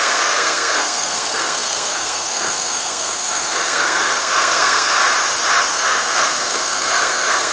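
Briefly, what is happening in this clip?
Airbrush spraying paint: a steady hiss of air, louder in stretches as the trigger is worked.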